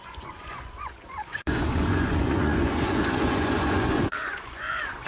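Birds chirping in short arched calls. About one and a half seconds in, a loud steady rushing noise that is heavy in the low end cuts in suddenly. It lasts about two and a half seconds, then cuts off just as suddenly, and the bird calls return near the end.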